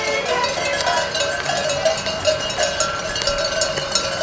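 Many bells on a flock of sheep ringing and clanking together in a continuous jangle as the flock is driven along a road.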